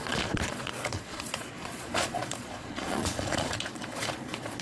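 Scissors cutting open a plastic mailer bag: crinkling and rustling of the plastic with a run of small snips and clicks, the sharpest about half a second in.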